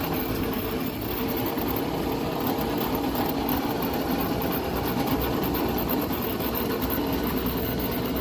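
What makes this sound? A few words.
golf cart transaxle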